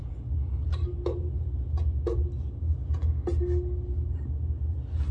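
Small wooden ukulele knocked and plucked by a crawling baby's hands: scattered taps on the body, several followed by a short ringing twang of the same low string note, the longest a little past halfway. A steady low hum runs underneath.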